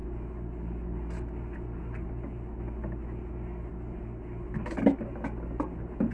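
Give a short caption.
Steady low electrical hum of room background, with a few brief sounds from the eater at the table.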